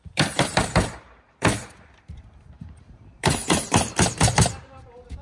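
Hammer blows on timber in quick runs of several strikes, with pauses between the runs, as nails are driven while framing a deck.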